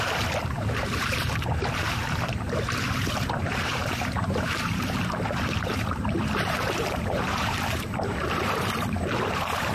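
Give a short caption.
Water splashing and sloshing in rain-flooded paddy fields, a steady run of irregular splashes, with people's voices faint in the background.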